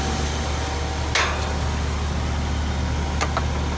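Steady low machine hum, with one sharp click about a second in and two fainter quick clicks near the end.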